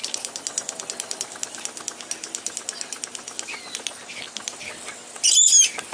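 Soft fish-food pellets clicking and rattling as a spoon stirs them in a stainless steel bowl: a rapid run of light ticks that fades out. A little over halfway through, a bird gives one short, loud call.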